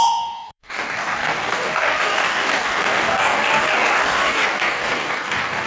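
A short bright chime, then a crowd applauding steadily for nearly six seconds.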